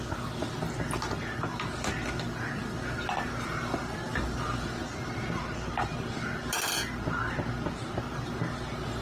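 Clinks and knocks of kitchen utensils against a metal wok, a few light taps and one louder, short clatter about six and a half seconds in, as a wooden spatula is taken up to stir the broth. A low steady hum runs underneath.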